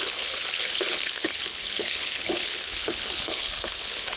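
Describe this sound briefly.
Chopped onions and cumin seeds sizzling in hot oil in a wide aluminium pan, with a steady hiss.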